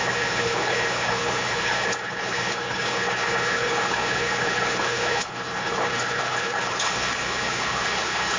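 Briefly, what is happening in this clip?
Tractor engine running steadily while pulling a bean knife cutter.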